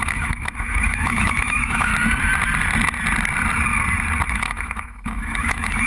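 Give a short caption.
Remote-controlled toy car driving, heard close up from a camera mounted on it: its electric motor whines steadily, the pitch rising and falling as it speeds up and slows.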